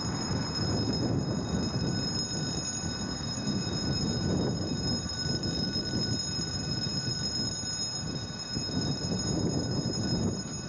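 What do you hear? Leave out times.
Level-crossing warning bell ringing as a steady, continuous high tone over a fluctuating low rumble.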